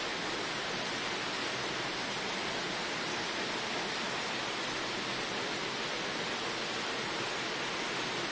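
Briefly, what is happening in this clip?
Steady rush of falling water from a small waterfall inside a cave.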